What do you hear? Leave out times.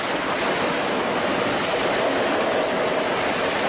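Multilevel autorack freight cars rolling past close by: a steady, loud noise of steel wheels on rails with rattling and clatter, and brief high wheel squeals at times.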